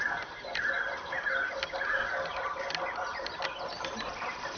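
Footsteps crunching through dry leaf litter and brush, with twigs snapping and branches scraping in irregular sharp clicks. Several short, faint higher calls come in the first half.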